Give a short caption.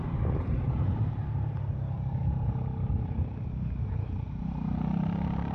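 Honda CB350 H'ness air-cooled single-cylinder engine through its stock exhaust, thumping along under way.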